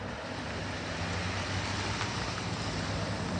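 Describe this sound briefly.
Road traffic at a railroad crossing.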